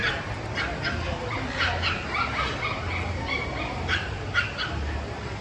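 Puppies yipping and barking in a string of short, sharp calls, over the low chatter of a crowd.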